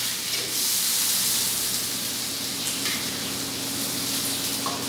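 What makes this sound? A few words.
wok frying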